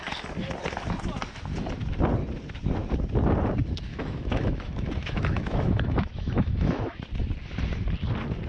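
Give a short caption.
Hoofbeats of a ridden horse moving at speed over soft, muddy track and grass, with the horse's breathing and tack sounds.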